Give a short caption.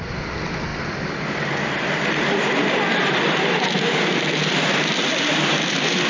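Indistinct murmur of many voices in a large echoing room.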